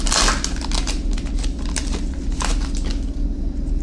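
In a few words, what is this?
foil wrapper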